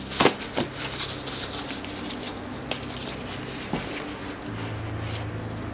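Sheets of handmade paper being handled and set down on a wooden table: a few short, crisp rustles in the first second and single soft ones around three and four seconds in, over a steady low hum.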